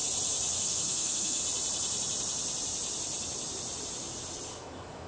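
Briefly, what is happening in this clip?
An insect calling.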